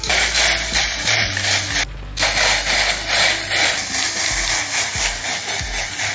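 Aerosol spray can hissing as black spray paint is sprayed onto a metal side table: one spray of about two seconds, a short break, then a longer steady spray.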